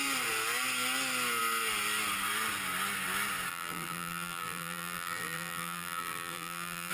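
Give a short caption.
Snowmobile engine running under changing throttle, its pitch rising and falling again and again as it revs up and eases off.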